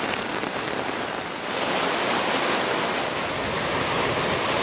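Heavy rain pouring down onto water, a dense steady hiss that grows a little louder about two seconds in.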